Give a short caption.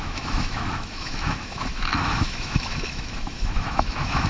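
Hooked coho salmon thrashing and splashing in shallow river water.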